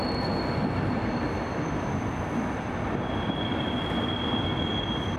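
A Deutsche Bahn long-distance passenger train rolling past along the platform: a steady rumble and rattle of the wheels on the track, with high-pitched wheel squeals held over it that come and go, one after another.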